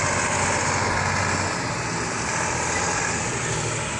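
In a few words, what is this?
truck engine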